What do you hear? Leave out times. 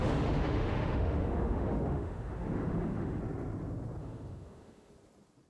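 Thunderstorm: steady rain.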